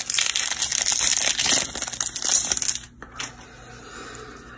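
A foil Pokémon TCG booster pack wrapper being torn open in the hands, crinkling and crackling densely for about three seconds before the handling noise dies down.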